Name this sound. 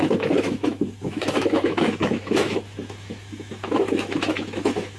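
cat paws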